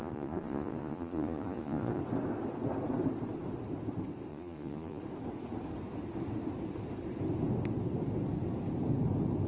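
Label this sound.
thunderstorm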